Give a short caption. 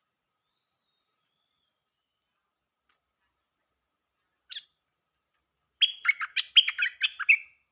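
Caged decoy bulbul calling: four bursts of quick chattering notes with silent gaps between them.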